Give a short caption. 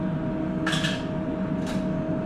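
Busy kitchen sounds: a steady hum of kitchen equipment with scattered clinks and knocks of metal pans and utensils.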